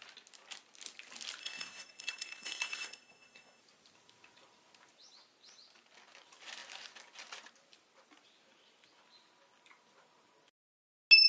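Fork scraping and crunching through a crumble-topped bar on a paper liner, crackly with paper crinkling, in two bursts. A short, bright ding sounds near the end and is the loudest sound.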